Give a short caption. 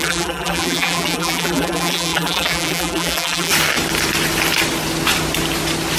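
Scattered light clicks and rustles of food and utensils being handled during gimbap making, over a steady low hum.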